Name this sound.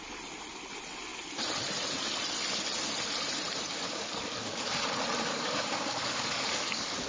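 water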